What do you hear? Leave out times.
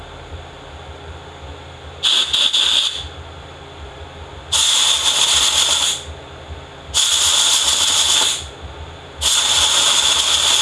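Compressed-air blow gun blowing five short blasts through the oil passages of a 68RFE transmission clutch drum, clearing debris from its orifice.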